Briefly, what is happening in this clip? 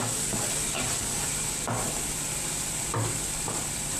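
A wooden spatula stirring a thick onion-tomato masala in an earthenware pot.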